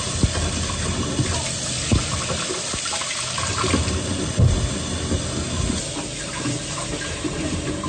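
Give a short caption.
Kitchen tap running steadily into a stainless steel sink as vegetables are rinsed under the stream by hand, with a few light knocks along the way.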